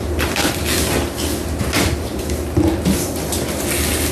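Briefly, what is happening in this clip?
Cardboard shipping box and its packing boards being handled: scattered rustles, scrapes and light knocks as the flaps are folded back and the boards shifted, over a steady low hum.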